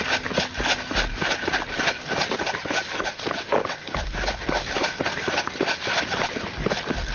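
Running footsteps on dry leaf litter and sandy dirt, quick irregular steps with gear and clothing rattling, and gusts of wind rumbling on the microphone; a thin steady high tone sits underneath.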